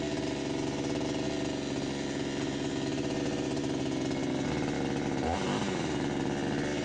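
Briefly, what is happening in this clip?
Huter two-stroke petrol chainsaw being pull-started: three short pulls of the freshly repaired recoil starter.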